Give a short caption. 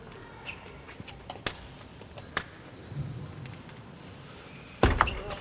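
Table tennis ball clicking sharply a couple of times in a quiet hall.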